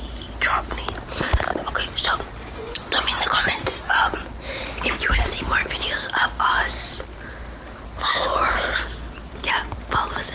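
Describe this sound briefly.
Children whispering close to a phone's microphone in short, broken phrases.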